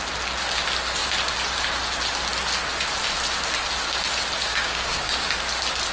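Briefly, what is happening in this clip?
Steady rain on a surface: an even hiss scattered with small ticks of drops, over a low steady hum.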